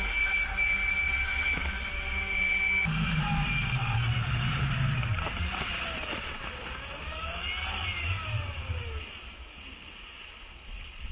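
Onean Carver electric jetboard underway: the motor's steady whine over rushing water and spray along the hull. The whine holds one pitch at first, then rises and falls several times from about two and a half seconds in as the board carves, and the sound fades near the end.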